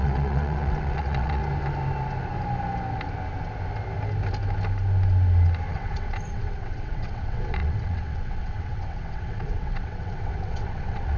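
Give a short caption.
Lotus Elise 111R's Toyota 1.8-litre VVTL-i four-cylinder engine running at steady, moderate revs, heard from the open cockpit with road and wind noise.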